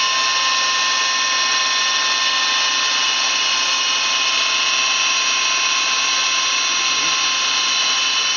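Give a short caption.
Star SV20 CNC Swiss lathe running with its spindles turning: a steady, high-pitched whine of several tones over a hiss, unchanging throughout.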